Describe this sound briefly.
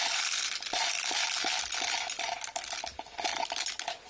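Airsoft BBs poured from a plastic bottle into the box magazine of a Stoner airsoft machine gun: a dense rattling clatter of many small plastic pellets with scattered sharper clicks.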